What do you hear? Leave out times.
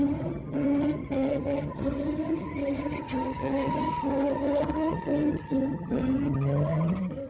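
Cars doing donuts: engines held high in the revs with repeated short rises, over continuous tyre screeching.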